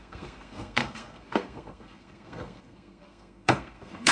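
A plastic bottle being flipped and knocking down onto a tabletop: several sharp knocks, the loudest about three and a half seconds in.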